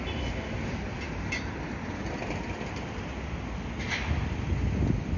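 City street traffic: a steady low rumble of passing vehicles that swells briefly near the end, with wind buffeting the microphone and a few faint clicks.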